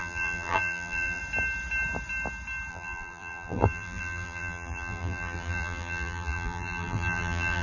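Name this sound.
crossing bell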